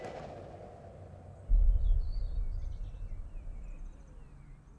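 Small birds chirping outdoors. Under them, a deep low rumble comes in suddenly about one and a half seconds in and slowly fades away.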